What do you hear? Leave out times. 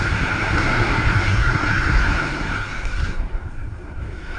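Wind buffeting a body-mounted action camera's microphone and skis sliding over groomed snow during a downhill run, with a few sharp knocks.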